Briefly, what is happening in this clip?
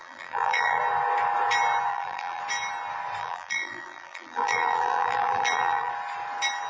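Diesel locomotive air horn of BNSF 6999 sounding a string of blasts as it pulls slowly into the grade crossing.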